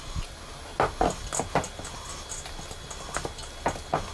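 Silicone spatula stirring thick flour batter in a stainless steel mixing bowl, knocking against the bowl in irregular clacks, the loudest about a second in.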